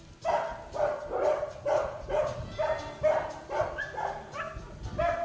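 Several kennelled dogs barking and yelping over and over, about two or three barks a second, starting less than half a second in.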